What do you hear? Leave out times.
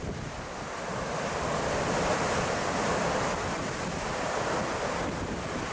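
Heavy surf churning and breaking on a rough sea, with wind buffeting the microphone.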